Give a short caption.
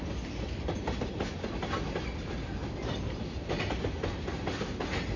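Freight train tank cars rolling past at close range: a steady low rumble of steel wheels on rail, with repeated irregular clicks and knocks as the wheels cross rail joints.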